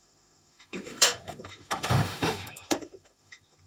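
Refrigerator shelves and vegetable drawer being handled: a sharp knock about a second in, then a sliding scrape and a couple of short clicks.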